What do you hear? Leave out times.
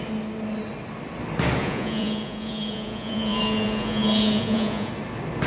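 A forging hammer's ram striking a red-hot steel workpiece in closed dies.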